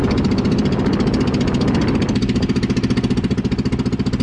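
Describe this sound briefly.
A small boat's engine running steadily while under way.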